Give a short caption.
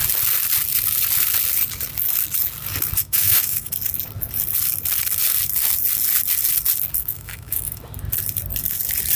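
Crinkly cloth baby book being squeezed and handled, its crinkle layer crackling and rustling in irregular bursts.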